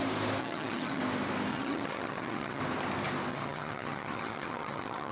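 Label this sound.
traffic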